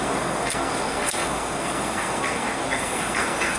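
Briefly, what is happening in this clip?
A few sharp clicks and taps over steady background hiss.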